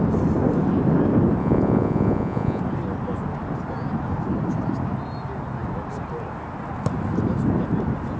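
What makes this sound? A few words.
whistle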